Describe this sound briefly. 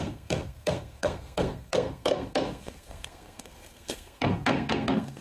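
Hammer driving 2-inch galvanized finishing nails through an LP SmartSide siding panel into the shed's wooden framing.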